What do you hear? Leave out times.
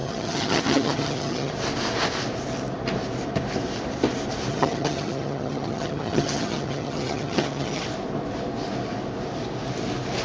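Crosnes (Chinese artichoke tubers) and coarse salt being rubbed vigorously together inside a cotton tea towel.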